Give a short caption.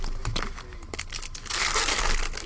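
Foil trading-card pack wrappers crinkling and tearing as Panini Optic basketball cello packs are opened by hand, the cards slid out between.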